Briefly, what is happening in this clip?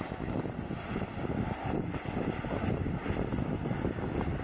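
Airbus A321neo jet engines at high thrust on a takeoff run that it rejects, a steady rumbling roar that swells as the airliner rushes past, with a falling whine as it goes by. Wind buffets the microphone throughout.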